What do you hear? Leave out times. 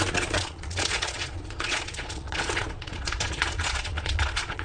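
Clear plastic packet of peeled ginkgo nuts crinkling as it is shaken over a ceramic bowl, with the nuts dropping in as a dense, irregular run of small clicks.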